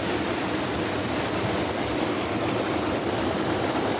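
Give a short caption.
Creek water rushing steadily over a small waterfall and through the shallows, an even, unbroken rushing noise.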